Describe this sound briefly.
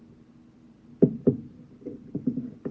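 Duct tape wallet handled on a desk: irregular knocks and taps as it is opened, closed and set against the desktop.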